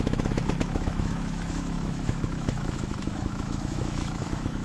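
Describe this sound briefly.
A bike ridden over a rough, rooty forest singletrack, heard from a camera mounted on the rider or bike. There is continuous rattling and jolting over the ground, with a steady low hum underneath that wavers slightly.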